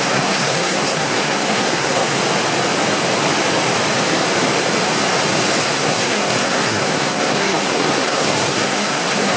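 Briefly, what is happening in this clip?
Tidal rapids rushing steadily, the whitewater of a large standing wave churning over the rocks during a very large tidal exchange.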